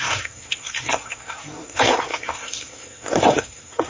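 Footsteps on wooden planks and logs laid over shallow water, with a few knocks and splashes. The loudest come about two seconds in and again about three and a half seconds in.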